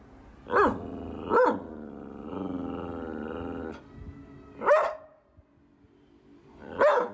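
Border collie barking: five sharp barks, two close together about a second in, one near the middle and a quick pair near the end. Between the early barks and the middle one, a lower, drawn-out dog vocal sound carries on for a few seconds.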